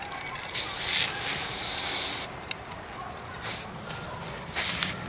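Garden pressure sprayer spraying paint in hissing bursts: one long burst of about a second and a half, then two short bursts near the end.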